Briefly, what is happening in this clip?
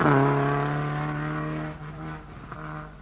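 Rally car engine at full throttle as the car passes close.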